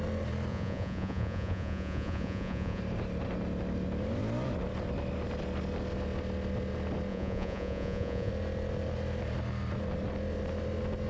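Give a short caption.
Ducati SuperSport 939's 937 cc L-twin engine running under way at a steady pitch.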